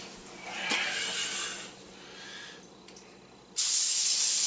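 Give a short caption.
Aerosol can of Pam cooking spray spraying onto a foil-lined pan.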